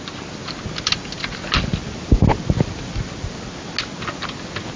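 Plastic toy M4A1 BB gun being worked by hand to cock it: a scatter of light plastic clicks and rattles, the firmest two or three in the middle.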